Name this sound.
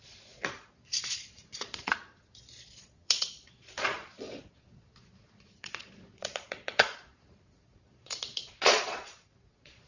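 plastic container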